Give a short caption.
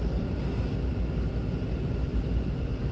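Hanshin train rumbling as it slows to a stop in the station, with faint high brake squeals near the halt.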